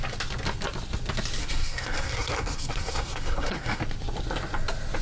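Close-miked crinkling and rustling of packaging being handled, with many small irregular clicks and taps.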